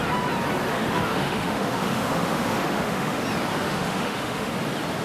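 Ocean surf: a steady, even rush of breaking waves.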